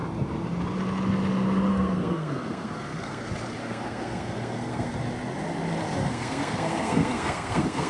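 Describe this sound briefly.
A Sea-Doo personal watercraft's engine running at speed.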